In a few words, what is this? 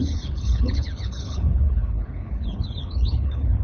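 seed finch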